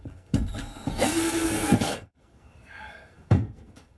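Cordless drill driving a screw into the pod's panel: the motor spins up about half a second in, its whine rises and holds for about a second and a half, then stops. A single sharp knock follows near the end.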